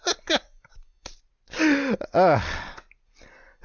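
A man's laughter dying down: three quick bursts of laughter, then a long sigh and a short murmured "uh" about halfway through.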